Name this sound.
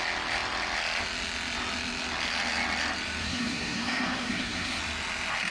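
hair clippers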